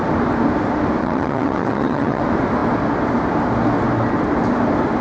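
Steady city traffic noise, an even wash with no single vehicle or event standing out.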